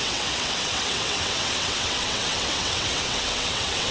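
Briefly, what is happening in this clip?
Outdoor ambience: a steady rushing hiss.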